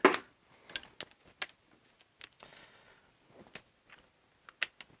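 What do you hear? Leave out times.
Scattered light clicks and knocks of tools being handled.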